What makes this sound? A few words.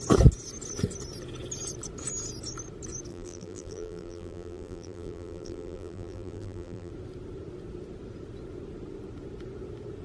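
chickadee nestlings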